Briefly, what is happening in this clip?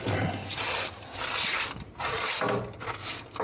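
Loose cement rubble being scraped and shifted by hand in a steel boat's keel bilge: irregular scraping, rubbing and knocking of the broken lumps.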